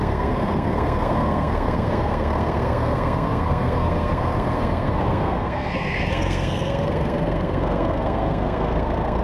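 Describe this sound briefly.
Go-kart engine running hard on track, its pitch rising and falling with the throttle through the corners.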